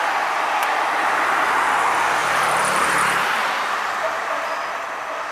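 Aerial ladder fire truck responding with its siren sounding, the siren and traffic noise slowly fading as the truck drives away; a low rumble passes in the middle.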